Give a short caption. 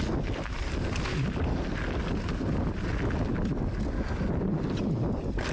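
Wind buffeting the microphone over the rolling rumble of mountain-bike tyres on a dirt trail during a fast descent.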